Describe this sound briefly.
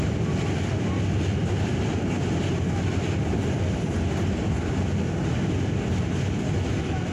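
R46 subway car running across the Manhattan Bridge, heard from inside the car: a steady, loud rumble of the wheels on the rails.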